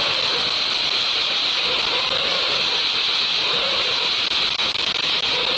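Angle grinder with an abrasive disc running steadily against a stainless steel pipe, sanding and finishing the metal: a continuous high hiss with a slightly wavering motor pitch.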